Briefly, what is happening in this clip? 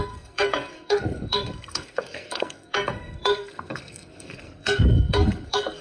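Wooden spoon stirring pasta and vegetable sauce in a stainless steel pot, knocking and scraping against the pot's sides at an irregular pace; several knocks leave the pot ringing briefly.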